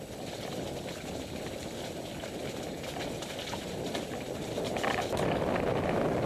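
Mountain bike rolling down a wet, rocky track: tyres crunching over stones and the bike rattling, under a rushing noise that grows and gets louder about five seconds in, with a few sharp knocks.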